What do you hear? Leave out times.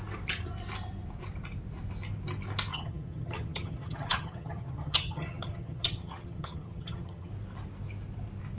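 Close-miked chewing and crunching of pounded long-bean salad and raw vegetable stems, with irregular crisp crunches throughout. A steady low hum runs underneath.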